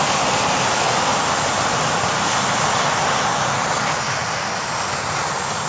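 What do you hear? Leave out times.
Homemade jet engine built from a turbocharger, running steadily: a constant high whine over a loud rushing exhaust blast.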